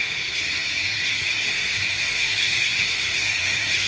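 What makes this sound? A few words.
snowmobile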